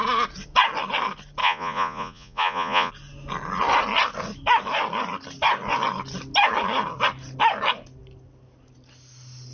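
Pit bull puppies play-fighting, growling and yipping in quick short bursts that stop about three-quarters of the way through.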